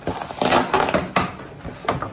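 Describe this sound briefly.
Clear plastic packaging crinkling and rustling as it is peeled off a roller blind, with a few sharp clicks of handling.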